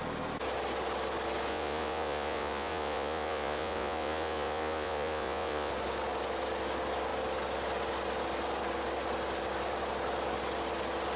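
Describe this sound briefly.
Fishing boat's engine running steadily under way, with the rush of water from the wake along the hull.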